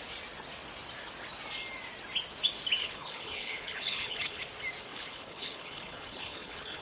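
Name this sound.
insects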